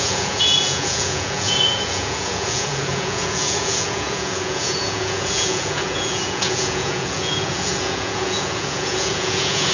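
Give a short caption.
Steady roar of a gas burner under a large iron kadai of sugar syrup, with a low hum beneath. A long metal spatula scrapes and clinks against the pan as the syrup is stirred.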